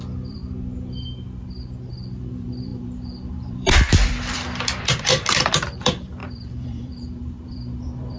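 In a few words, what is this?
rifle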